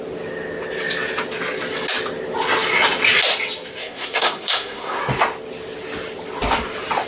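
Handling noises from cleaning up cat droppings: a few sharp clicks and rustles, the loudest about two, three and a half and four and a half seconds in, over a faint steady hum.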